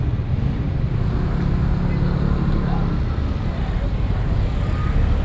Kailan Rd., Toucheng Township - soundwalk
Walking through the streets in different, Traditional market town, Very hot weather, Traffic Sound
7 July, ~10:00